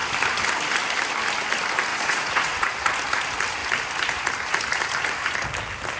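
A large group of schoolchildren applauding together, many hands clapping at once. The clapping is loudest at the start and gradually thins out toward the end.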